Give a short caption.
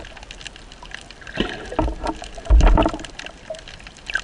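Water rushing and sloshing with knocks and low thuds, heard underwater through a camera housing, while a speared fish is handled on the spear shaft. It comes in irregular surges.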